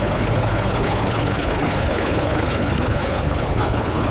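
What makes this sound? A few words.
vehicle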